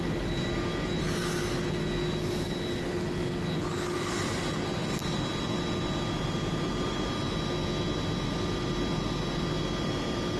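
Steady low hum and drone of an electric locomotive-hauled train standing at an underground platform, echoing in the station hall, with a few brief soft hisses and a single click about five seconds in.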